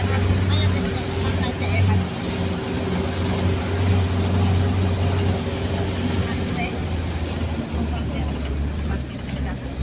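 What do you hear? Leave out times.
Vehicle engine running steadily, heard from inside the cab as it drives up a hill road.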